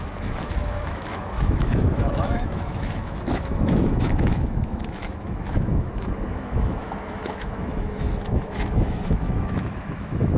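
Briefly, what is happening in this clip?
A truck engine running with a steady hum, over noisy outdoor handling and scraping sounds.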